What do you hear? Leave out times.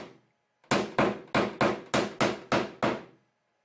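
Small PDR hammer striking a tap-down punch with a white tip against a car hood's metal, tapping down the panel during paintless dent repair.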